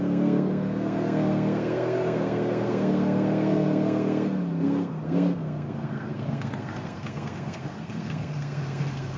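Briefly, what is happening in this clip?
Car engine running hard during an ice race on a frozen lake, its pitch rising and falling with the throttle.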